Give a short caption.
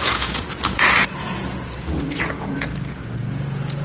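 Hands pulling and squeezing slime, including yellow foam-bead floam: crackling, tearing squishes in scattered bursts.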